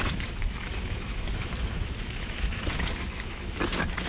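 Mountain bike riding down a dry, loose dirt trail: wind buffeting the camera microphone over the crackle of tyres on gravel and the bike rattling, with a few sharp knocks from bumps.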